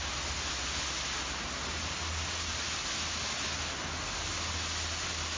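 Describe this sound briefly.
Spray gun hissing steadily as it lays on glassflake-reinforced epoxy tank lining.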